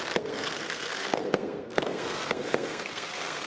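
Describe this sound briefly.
Firecrackers going off, a dense, rapid, unbroken crackle of small sharp bangs.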